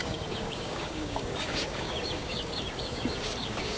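A small songbird singing a long, even run of high chirping notes, about five a second, faintly.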